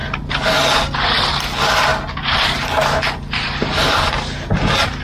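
A concrete rake and a straightedge screed scraping through stiff, gravelly concrete in repeated strokes, about one or two a second, over the steady low hum of the concrete mixer truck's engine.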